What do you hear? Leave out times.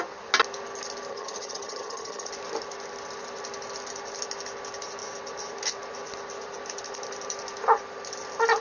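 Hands handling and adjusting a homemade strip cutter made of plastic disc blades and nuts on a threaded metal rod.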